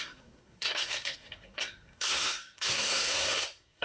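Cordless DeWalt impact driver spinning a DWASHRIR metal-shear attachment as it cuts a thin (about 0.5 mm) steel drywall profile. A few short clicks come first, then the tool runs in two bursts, about half a second and then about a second long, with a brief blip near the end.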